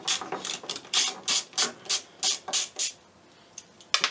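Ratcheting screwdriver clicking in short back-and-forth strokes as it unscrews the nuts holding a hand saw's handle, about three strokes a second, then a quick rattle of clicks near the end.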